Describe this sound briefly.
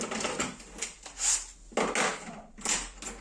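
Bosch cordless drill/driver working on the amplifier's metal chassis.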